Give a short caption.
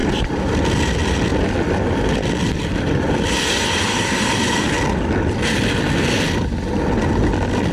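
Freefall wind buffeting a skydiver's helmet-mounted camera microphone: a loud, steady rush of noise that swells and fades as the body shifts in the airstream.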